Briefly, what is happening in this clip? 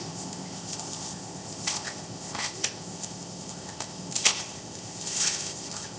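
Plastic parts and their plastic packaging being handled: short spells of crinkling and rustling with small clicks and knocks, over a steady low hum.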